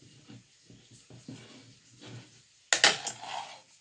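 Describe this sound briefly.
Irregular metal clinks, clanks and knocks as an aluminium sinker mould is handled: a T-handle key is worked in its screws, the mould is set under a lead-melting pot and put down on a wooden table. Bursts of handling noise come with quiet gaps between them.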